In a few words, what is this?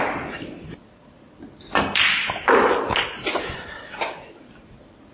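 applause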